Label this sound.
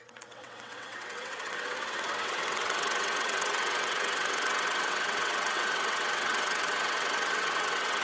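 machine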